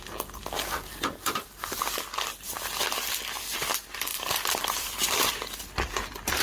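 Plastic coffee-bean bag and its wrapping crinkling and rustling as it is cut open with scissors and handled: a string of irregular crackles, loudest near the end.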